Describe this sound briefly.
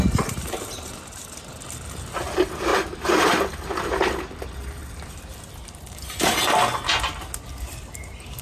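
Intermittent clatter and scraping of dishes and utensils, in short separate bursts.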